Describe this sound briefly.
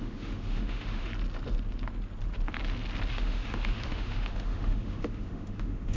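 Mountain bike rolling over a dirt and gravel track, with frequent short crackles and clicks from the tyres and the rattling bike over a heavy rumble of wind on the microphone.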